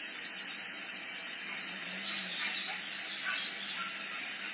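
Forest background: a steady high hiss with a few faint, short bird-like chirps scattered through it. The elephant makes no call.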